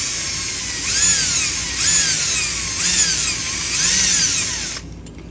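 Electric drill with a 3/16-inch bit drilling out an aluminum pop rivet, the motor speeding up and slowing down in pulses about once a second. It stops for about a second around four and a half seconds in, then runs again near the end.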